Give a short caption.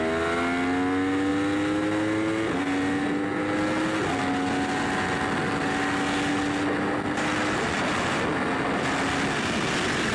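2018 Yamaha R1's crossplane inline-four, ECU-flashed and with its catalytic converter deleted, under hard acceleration through the gears.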